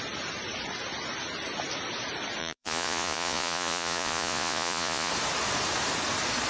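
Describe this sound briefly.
Steady rush of floodwater flowing along a street. After a short break, a louder, steady rush of floodwater pouring over a wall in several cascades.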